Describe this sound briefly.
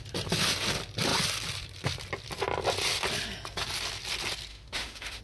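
Double-sided foil heat insulation crinkling and crackling in irregular bursts as it is handled.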